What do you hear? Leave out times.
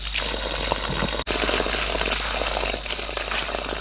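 A steady high-pitched drone of forest wildlife, with a few light knocks of hands on bamboo.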